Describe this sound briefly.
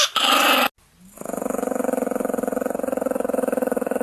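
Pomeranian growling and snarling.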